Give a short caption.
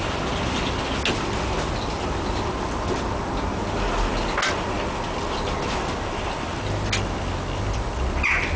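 Mouth sounds of a person tasting a spoonful of chilli sauce: scattered short lip smacks and tongue clicks.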